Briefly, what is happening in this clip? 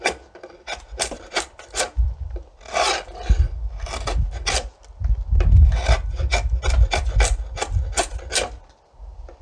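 Draw knife shaving an Osage orange bow stave in short scraping strokes that come in quick runs with brief pauses. Each stroke peels wood off the back of the stave down to a single growth ring.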